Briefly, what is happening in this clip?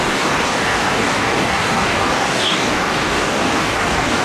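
Domestic chickens clucking faintly over a steady rushing hiss.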